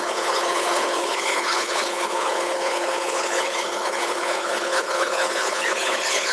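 Amusement park ride running: a steady mechanical hum and whine, with a few short high squeals now and then.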